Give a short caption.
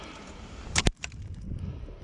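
Ice axes and crampons striking waterfall ice.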